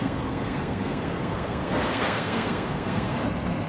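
Double-stack intermodal container cars rolling past on curved track: a steady rumble and rattle of steel wheels on the rails, swelling briefly about two seconds in. A thin, steady high tone comes in about three seconds in.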